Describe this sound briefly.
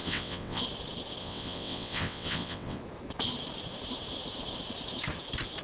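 Orion pulsed-arc dental welder firing weld pulses.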